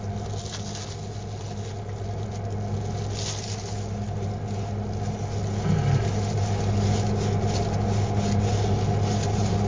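Paint roller rolling resin into fiberglass cloth, a scraping and rubbing that grows louder about five seconds in, over a steady low hum.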